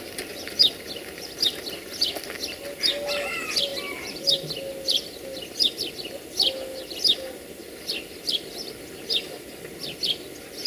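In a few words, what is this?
bird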